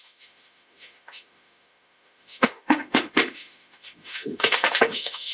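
A strip of fine-weight Opstrip polyester fabric rustling and crinkling as it is handled in the hands. There are faint rustles at first, then about four sharp crinkly snaps around two and a half seconds in, and a dense crackling near the end as the strip is flexed and pulled.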